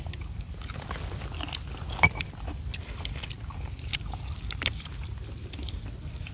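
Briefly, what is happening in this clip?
People eating a meal of grilled fish, with scattered small clicks and clinks of chewing and handling food throughout, over a low steady rumble.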